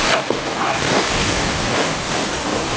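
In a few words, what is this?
ocean waves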